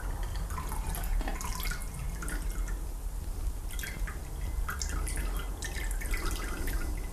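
A thin stream of stirred cocktail trickling from a jar through its strainer lid into a martini glass, with scattered faint clicks of ice in the jar.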